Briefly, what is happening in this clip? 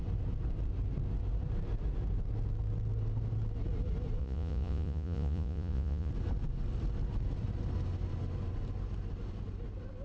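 Steady low road rumble heard from inside a car driving on a wet highway: engine and tyres on wet pavement, with some wind noise.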